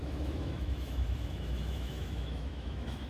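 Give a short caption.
Steady low background rumble with a faint hiss over it, with no distinct events.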